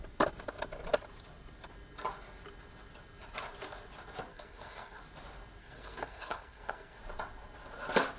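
Cardboard product box being opened and handled by hand: faint scattered rustles, scrapes and small taps of the flaps and insert, the sharpest tap near the end.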